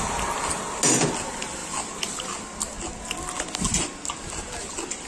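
Steel spoon clinking sharply against a steel dish about a second in, ringing briefly. Around it come soft chewing and small clicks of eating by hand from a steel plate.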